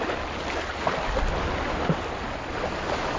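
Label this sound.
lake waves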